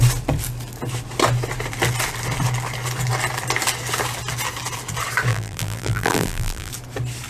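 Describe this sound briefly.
Cardboard hobby box being opened and foil-wrapped trading card packs rustling and crinkling as they are pulled out and stacked, with scattered sharp taps and knocks from handling.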